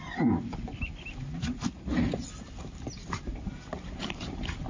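Cattle lowing: a moo that rises and falls right at the start, then a shorter falling call about half a second in. After that come fainter short calls from the herd and scattered clicks and knocks as the cows jostle at the wall.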